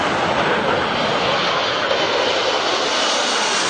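Aermacchi MB-339 jets of the Frecce Tricolori, the Italian Air Force aerobatic team, passing overhead: a loud, steady jet roar.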